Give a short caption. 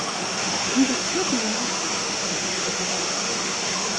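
Shallow stream running over stones: a steady rush of water.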